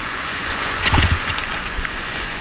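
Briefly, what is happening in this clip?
Whitewater of a big-water rapid rushing around a kayak, a steady noise of churning water.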